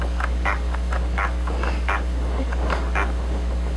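Hobby stepper motor under an Arduino indexer controller, energised and turning a pointer: a steady low hum with short, faint chirps about two or three times a second.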